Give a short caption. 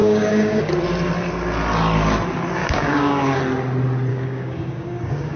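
Super GT race cars passing one after another on the pit straight.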